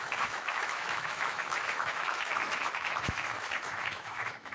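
Audience applauding: a dense, even patter of many hands clapping that thins out and fades near the end.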